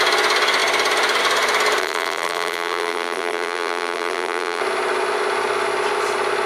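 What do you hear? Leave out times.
Milling machine taking a light cut across the face of a cast-iron lathe part with an end mill, a steady mechanical grinding over the spindle's running.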